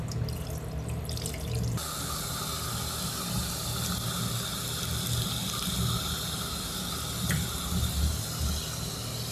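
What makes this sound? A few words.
water tap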